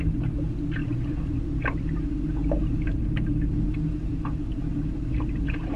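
River water lapping and splashing against the side of a boat's hull, with many small irregular splashes over a steady low hum.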